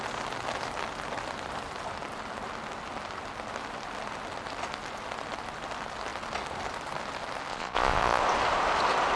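Steady rain falling. A little over seven and a half seconds in it cuts abruptly to a much louder, heavier downpour.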